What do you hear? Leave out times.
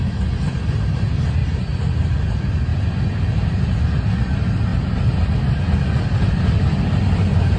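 Freight cars of a passing train rolling by: a steady, unbroken rumble of steel wheels on the rails.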